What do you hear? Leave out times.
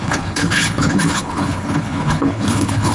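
Plastic fuel pump assembly of a Honda Wave 125i being handled and seated into the fuel tank opening: scattered short clicks and knocks of plastic on the tank, with some rubbing, over a low steady hum.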